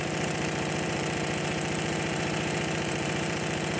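A model Stuart triple expansion steam engine running steadily on compressed air. Its exhaust beats in a rapid, even rhythm with a constant air hiss, and it runs smoothly.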